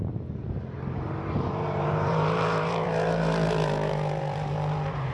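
Classic racing car's engine held at high revs on a steady note, growing louder to its peak midway and easing off slightly near the end as the car runs past.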